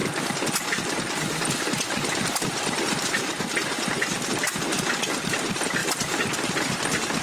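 1927 Associated Chore Boy 1¾ hp single-cylinder stationary engine running with its pump, a steady busy clatter with sharp clicks every second or two. It cuts off abruptly right at the end.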